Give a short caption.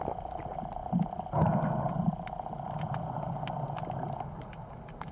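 Muffled underwater sound picked up by a camera underwater.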